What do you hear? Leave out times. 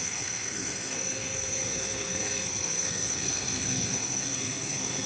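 Roll cutting machine running as it slices a rotating roll of yellow film into short rolls: a steady mechanical noise with a constant high whine.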